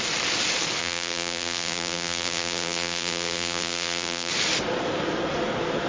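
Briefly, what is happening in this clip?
Frozen mushroom risotto sizzling in a hot oiled frying pan, a steady hiss.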